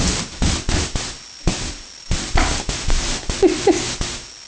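Irregular thumps and scuffles of a young kitten flipping and rolling over on the floor while fighting his first collar, with two short rising voice sounds a little after three and a half seconds.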